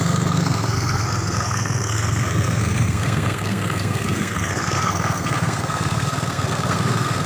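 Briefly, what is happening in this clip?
Steady rush of water pouring out of a submersible borewell pump's outlet pipe and splashing onto the ground, over a constant low motor-like hum.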